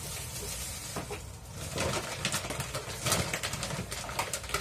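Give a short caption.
Kitchen handling noises: irregular clicks and rustles as gloved hands pull apart cooked chicken and handle a plastic bag over a pan.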